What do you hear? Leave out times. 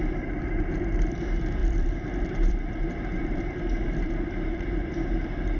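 Steady rush of wind buffeting a bike-mounted camera's microphone, over the hum and rumble of a bicycle's tyres rolling on coarse highway asphalt at speed.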